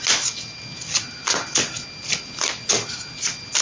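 A deck of cards being shuffled by hand: a run of faint, sharp card snaps, about ten at an uneven pace.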